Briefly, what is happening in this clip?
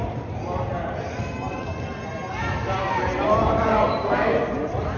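Basketball bouncing on a gym court several times.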